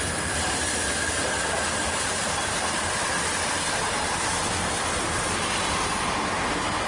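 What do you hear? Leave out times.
Peppercorn A1 Pacific steam locomotive 60163 Tornado running tender-first past close by, with the rumble of its wheels and clicking over rail joints.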